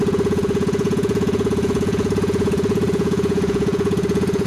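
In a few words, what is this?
boat engine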